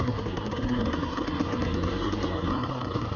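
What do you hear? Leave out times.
300cc two-stroke enduro dirt bike engine running at low trail speed.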